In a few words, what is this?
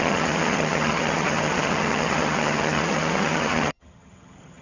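stream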